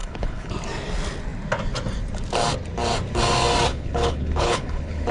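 Cordless drill-driver motor run in short trigger bursts, a steady whir about six times in the last three seconds, after a few light handling clicks.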